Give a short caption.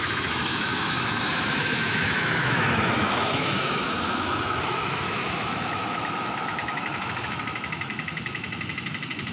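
A passenger train's coaches roll past.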